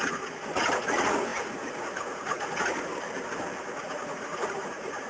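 Vehicle engine running while driving over a rough dirt road, with a steady rattly running sound. About half a second in comes a louder clatter lasting about half a second.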